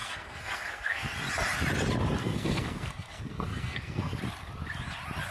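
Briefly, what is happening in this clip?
Electric 1/8-scale RC off-road buggies with brushless motors running on a dirt track: a high motor and gear whine that rises and falls with the throttle, over the hiss of tyres on loose dirt.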